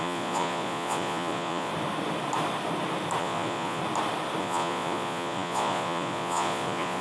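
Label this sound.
computer mouse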